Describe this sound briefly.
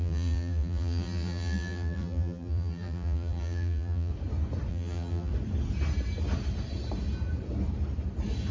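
Freight train of hopper cars rolling past at a grade crossing: a steady low rumble of wheels on rail.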